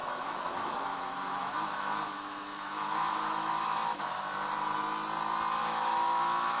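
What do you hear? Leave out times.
Acura NSX GT3 race car's twin-turbo V6 heard from inside the cockpit, pulling steadily at moderate revs.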